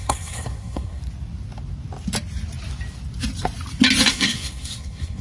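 Scattered small taps and scrapes as a gloved hand pushes a firecracker into dry soil, then, about four seconds in, a short clatter of a battered metal milk can being set down over it.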